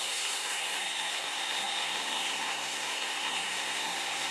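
Hair dryer blowing steadily on one setting, drying a wet watercolour wash.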